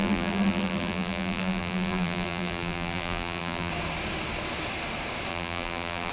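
Zojirushi EE-DC50 steam humidifier running, with a steady hiss. A low hum fades out about two and a half seconds in.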